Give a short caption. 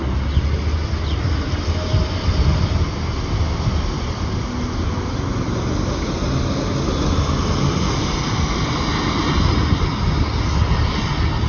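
City street traffic with buses and cars driving past.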